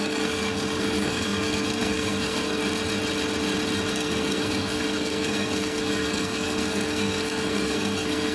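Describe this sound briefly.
Santoker R6 6 kg gas-fired drum coffee roaster running with a steady hum from its drum and fan, while the beans crackle in first crack, the pops growing denser.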